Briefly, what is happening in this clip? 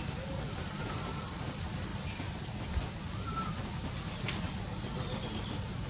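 Outdoor ambience.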